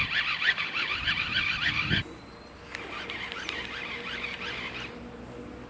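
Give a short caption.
Baitcasting reel being cranked on a retrieve.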